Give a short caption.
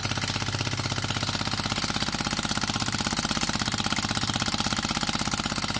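30cc two-stroke strimmer engine running steadily on compressed air. It makes a fast, even, jackhammer-like chatter as a cam-operated trigger air gun pulses air into the spark plug hole and the air puffs out of the exhaust port each revolution.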